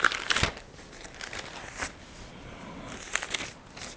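Thin Bible pages being leafed through by hand: a quick run of papery rustles at the start, a single page flip about two seconds in, and another short flurry near the end.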